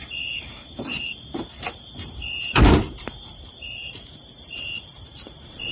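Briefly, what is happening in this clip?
Crickets chirping in a steady high-pitched chorus.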